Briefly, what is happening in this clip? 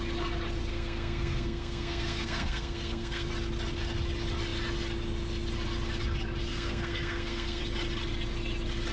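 A steady engine hum over a low rumble.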